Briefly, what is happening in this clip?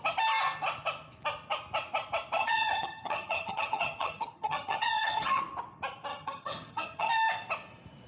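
Chickens in a wire cage clucking in rapid runs of short notes.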